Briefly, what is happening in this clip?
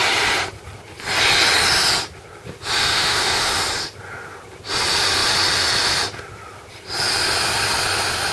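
Breaths blown by mouth into the valve of an Intex vinyl air mat.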